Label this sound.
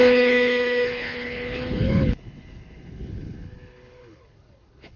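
model airplane motor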